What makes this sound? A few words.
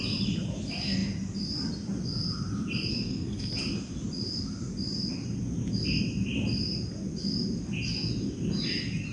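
cricket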